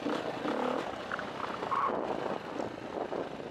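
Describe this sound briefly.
KTM 350 EXC dirt bike's single-cylinder four-stroke engine running at changing throttle along a rough trail, with knocks and clatter from the bike over bumps.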